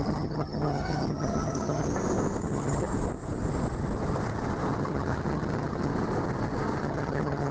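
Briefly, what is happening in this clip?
Train running at speed behind English Electric Class 40 diesel D345: a dense, steady rumble of engine and wheels on the rails.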